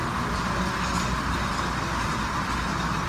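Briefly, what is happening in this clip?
Overhead chain conveyor running steadily, carrying boxed bottles in hanging carriers along its curved rail.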